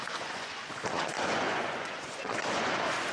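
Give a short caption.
Fireworks going off all around.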